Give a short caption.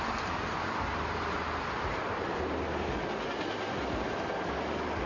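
Hankyu Kyoto Line train passing close by: a loud, steady rumble of steel wheels running on the rails.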